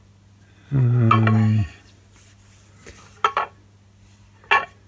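Cast iron lathe saddle castings handled and set against each other on a worktop: a few light clicks, then sharp metal clanks, two close together and a louder single one near the end. A short hummed 'mm' from a voice comes about a second in.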